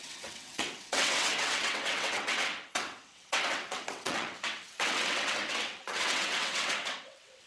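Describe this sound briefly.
Stage pyrotechnics going off inside a prop machine.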